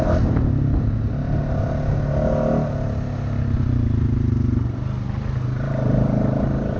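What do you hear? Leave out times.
Honda ATV engine running while riding, its note rising and falling as the throttle is opened and eased off several times.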